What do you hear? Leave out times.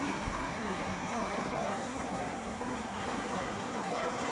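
Twin turboprop engines of a small high-wing airliner running as it taxis and turns on the apron.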